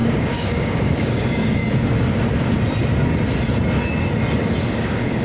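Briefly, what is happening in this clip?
Double-stack intermodal freight train's loaded well cars rolling steadily past, wheels rumbling and clicking over the rails, with a thin wheel squeal running through it.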